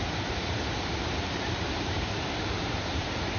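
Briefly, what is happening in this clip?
Willow River Falls pouring over its tiered rock ledges: a steady, unbroken rush of falling water.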